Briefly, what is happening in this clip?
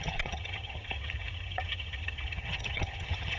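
Mountain bike rolling downhill on a loose gravel road: steady crunching of the tyres on gravel, with irregular sharp knocks and rattles as the bike jolts over bumps.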